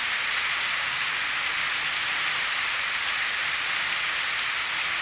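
Fast, shallow mountain river rushing over a stony bed: a steady, even rush of water.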